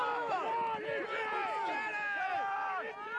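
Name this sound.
whistle and shouting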